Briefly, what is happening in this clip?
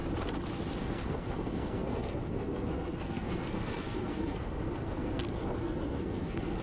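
A fishing boat underway at sea, its engine and hull noise running steadily under heavy wind buffeting on the microphone, with brief sharper knocks or slaps scattered throughout.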